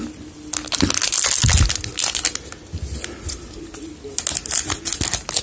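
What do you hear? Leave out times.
Wrapper of an O-Pee-Chee hockey card pack being torn open and crinkled by hand in several bursts of crackling.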